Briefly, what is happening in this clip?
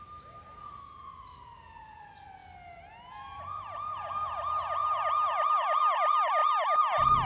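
Emergency vehicle siren: first one tone gliding slowly downward.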